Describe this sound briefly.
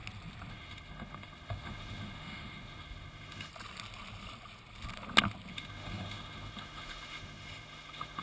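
Sea kayak moving through choppy water: a steady wash of water along the hull, with a few sharp slaps or knocks.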